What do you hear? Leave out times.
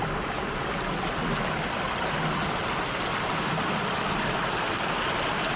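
Small woodland brook cascading over mossy rocks: a steady rush and splash of running water.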